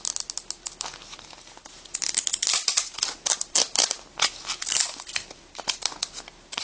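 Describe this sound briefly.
Thin plastic seal strip being peeled and torn from the seam of a plastic toy capsule ball, crackling and tearing in irregular bursts, along with fingers rubbing and prying at the plastic.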